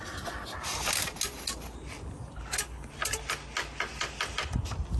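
Home-made wooden ratchet on a hand crank: the spring-loaded pawl clicking over the teeth of the plywood sawtooth wheel as the crank is turned. A few clicks about a second in, then a quicker run of about eight clicks, roughly four a second.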